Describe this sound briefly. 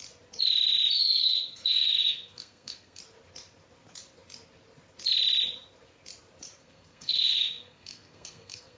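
Female prinia (prenjak) giving its trilling 'ngetir' call over and over.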